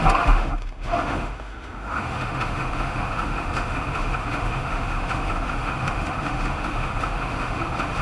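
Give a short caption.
Dishwasher running its wash cycle, heard from inside the tub: a steady whirring hum of the wash pump with water spraying over the dishes.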